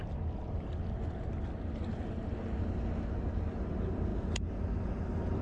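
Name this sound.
motorboat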